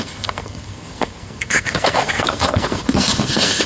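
Cardboard figure box handled by hand: faint rubbing and scraping with small clicks as its end is opened, starting about halfway through, with one sharper tap a little later.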